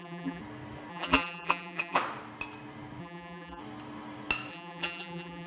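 Metal slotted serving spoon clinking against a ceramic baking dish and porcelain plate, a series of sharp clinks with a short ring, starting about one and a half seconds in.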